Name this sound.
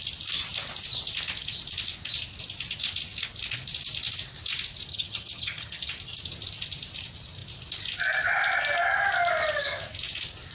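rooster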